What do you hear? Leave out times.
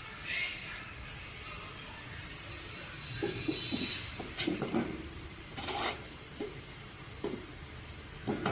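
Insects chirring in a steady, high, pulsing trill.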